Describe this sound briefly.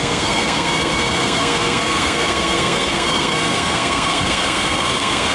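Class 442 Talent 2 electric multiple unit arriving at a station platform: a steady rumble of the train.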